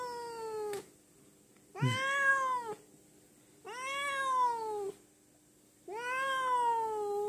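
Domestic cat meowing at a rival cat outside the window: four long, drawn-out meows about two seconds apart, each rising then falling in pitch, the last one held longer.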